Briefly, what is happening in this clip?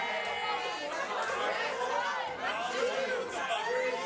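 Crowd of many people talking over one another, a dense, loud babble of voices.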